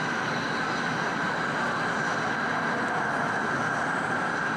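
Shinkansen bullet train running at speed, heard inside the passenger cabin: a steady rumble and rush of noise, with faint steady high tones above it.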